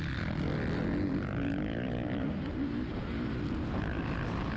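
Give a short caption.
Motocross bike engine at race speed, the note rising and falling over and over as the rider works the throttle around the track.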